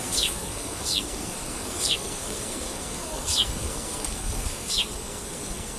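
Agitated honeybees buzzing around open hives. Over the buzzing, a bird gives a short, high, falling call six times, about once a second.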